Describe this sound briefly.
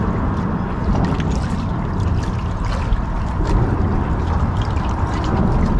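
Water lapping and gurgling against a kayak's hull and the wooden bridge pilings beside it, over a steady low rumble, with scattered light clicks.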